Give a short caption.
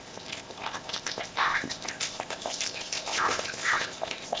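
Domestic kittens and their mother eating wet cat food from a plate.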